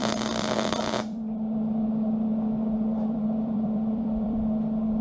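Arc welding a tack on steel flat bar: the crackling arc stops abruptly about half a second in. A steady hum runs underneath.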